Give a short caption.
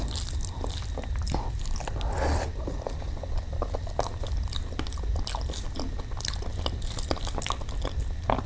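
Close-miked eating: wet smacking and chewing of hand-mixed rice with dal and mashed potato, a steady run of sharp little clicks.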